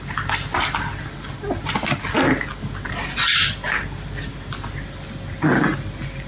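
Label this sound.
puppy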